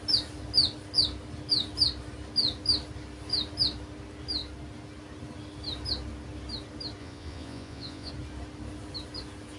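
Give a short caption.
Baby chicks peeping.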